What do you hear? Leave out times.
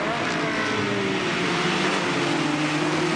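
Sports car engines running and driving by, the engine note sliding slowly down in pitch.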